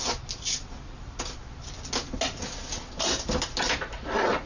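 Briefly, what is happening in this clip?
Clear packing tape being pulled off the roll and pressed onto a cardboard box, in several short separate pulls, with the cardboard rustling as it is handled.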